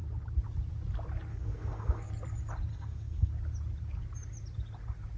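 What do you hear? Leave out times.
Calm sea-shore ambience: a steady low rumble with small waves lapping now and then. High, thin chirps of small songbirds come through.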